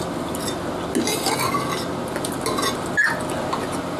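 Metal knives and forks clinking and scraping on ceramic dinner plates as food is cut, with a sharp clink about a second in and a short ringing clink about three seconds in.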